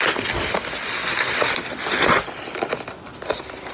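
White paper wrapping crinkling and crackling as it is pulled off a canvas belt bag, with two sharp paper snaps, about half a second and about two seconds in. The last couple of seconds are quieter handling of the bag, with one small click near the end.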